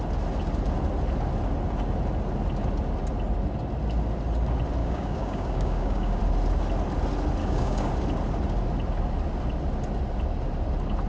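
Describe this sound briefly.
Steady low rumble of motor vehicles on the road, an even noise heaviest in the low range, with no distinct pass-bys or horns.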